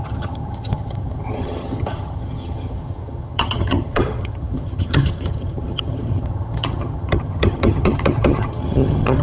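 Small sharp clicks and taps of plastic and metal door-handle parts being handled and fitted at the edge of a car door: a few about three and a half seconds in, one near five, a quick run of about six near eight seconds, and more near the end, over a low steady hum.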